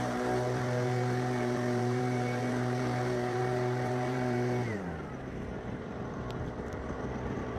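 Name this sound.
leaf blower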